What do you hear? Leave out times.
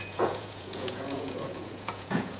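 Red onion and garlic sizzling in olive oil in a frying pan.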